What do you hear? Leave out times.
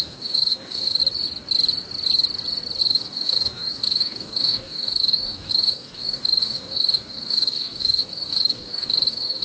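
Cricket chirping.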